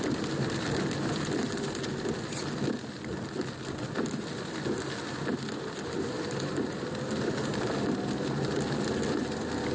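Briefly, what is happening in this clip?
Rain drumming on a car's roof and windshield, heard from inside the cabin: a dense patter with many sharp, irregular drop impacts over a steady low hum from the car.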